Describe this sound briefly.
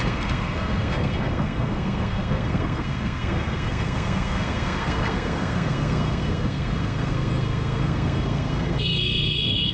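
Motorcycle engine running steadily under way in dense road traffic, with the rush of passing vehicles.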